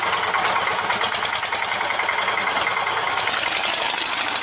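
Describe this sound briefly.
Improvised small engine bolted onto the back of a car, running loudly and steadily.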